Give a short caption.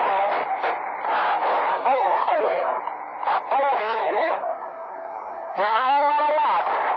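Voices of distant stations received over a CB radio's speaker, unclear in a steady hiss and band-limited to a thin radio sound.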